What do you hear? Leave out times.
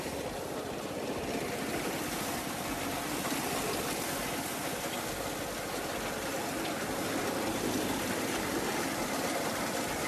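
Small household-scale rice threshing machine running steadily as rice stalks are fed into it by hand.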